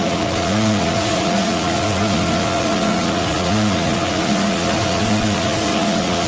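Önal Makine FPM 1500 hazelnut threshing machine running loud and steady, with several steady tones over a rushing noise and a regular throb a little faster than once a second.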